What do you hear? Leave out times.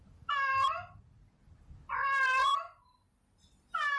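Tomcat in heat calling for a female.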